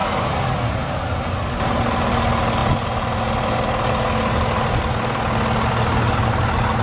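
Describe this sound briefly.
2005 Freightliner Columbia semi truck's Detroit Diesel Series 60 12.7-litre inline-six turbo diesel running steadily.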